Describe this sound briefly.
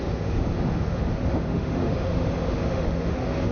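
Huina 580 RC hydraulic excavator's pump running with a steady high whine over a lower hum, wavering slightly in pitch now and then as the boom and bucket are worked.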